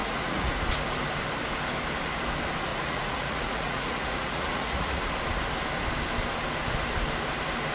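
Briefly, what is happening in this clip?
A round high-velocity fan and three box fans running together on medium speed.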